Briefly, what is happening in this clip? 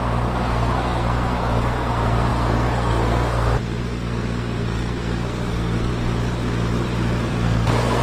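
Fendt 415 Vario tractor engine running steadily under load while pulling a reversible plough.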